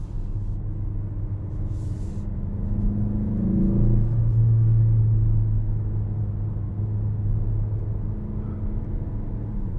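Engine and road noise inside the cabin of a 2021 Mazda CX-5 with the 2.5-litre turbo four-cylinder, driving along at speed: a steady low hum over tyre noise, with the engine note rising and swelling briefly about three and a half seconds in as it accelerates.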